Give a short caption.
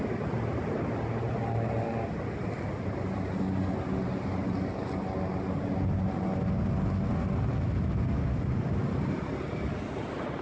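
City road traffic heard from a moving vehicle: a steady rush of engines and tyres with wind buffeting the microphone.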